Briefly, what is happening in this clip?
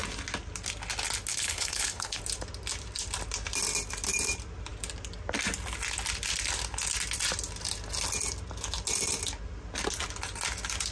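Hard candies clicking and clattering against each other and a hard surface in irregular bursts of sharp clicks.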